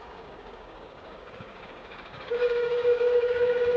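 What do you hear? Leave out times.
Steam locomotive approaching.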